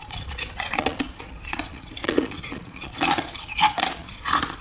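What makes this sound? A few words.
ice chewing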